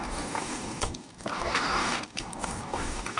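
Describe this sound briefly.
A person eating close to the microphone: irregular crunching bites and wet chewing, with slurps. There are a couple of low bumps.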